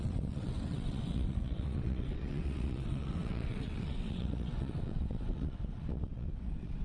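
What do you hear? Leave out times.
Steady rumble of city road traffic heard from a moving vehicle.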